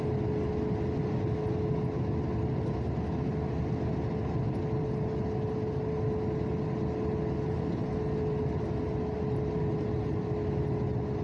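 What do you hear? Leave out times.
Car driving at steady speed on a highway, heard from inside the moving vehicle: constant engine and tyre-on-asphalt noise with a steady drone.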